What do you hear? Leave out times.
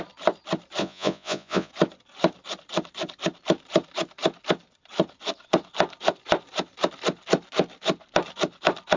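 A heavy cleaver shredding cabbage on a wooden chopping board.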